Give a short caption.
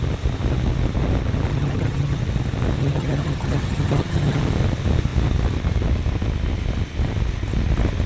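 Triumph Tiger 955i's three-cylinder engine running on a downhill ride, largely buried under wind buffeting the microphone.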